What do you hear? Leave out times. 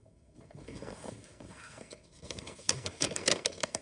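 Christmas wrapping paper crinkling and rustling as it is folded around a cardboard box, in irregular crackles with a couple of short pauses.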